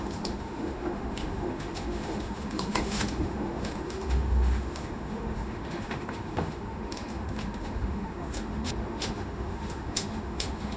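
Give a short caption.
Close-up eating sounds of fried chicken eaten by hand.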